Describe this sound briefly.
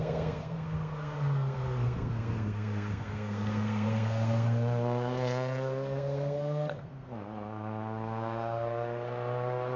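Mitsubishi Lancer Evolution X's turbocharged four-cylinder blipped again and again at standstill through a Greddy Spectrum Elite exhaust and test pipe, each rev rising and falling back to idle.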